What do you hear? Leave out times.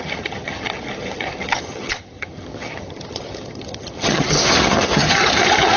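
Fishing reel being cranked to retrieve a lure, with a few sharp clicks along the way.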